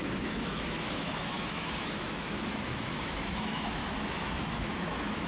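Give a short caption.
Steady city road traffic noise.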